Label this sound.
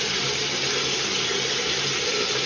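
water tap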